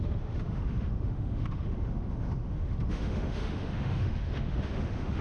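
Wind buffeting the microphone over choppy sea washing against a boat's hull, with a burst of sea spray hitting about three seconds in.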